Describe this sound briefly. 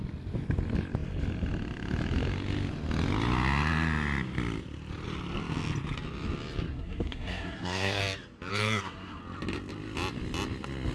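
Motorcycle engine revving up and easing off again and again, its pitch climbing and falling several times.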